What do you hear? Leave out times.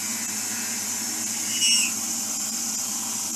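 Drill press motor running steadily while its bit drills into a thin wooden disc.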